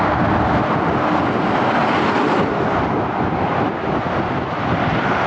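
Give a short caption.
Motorway traffic heard from a bridge above the road: lorries and cars passing below in a steady rush of tyre and engine noise that swells and fades as each vehicle goes by, with some wind on the microphone.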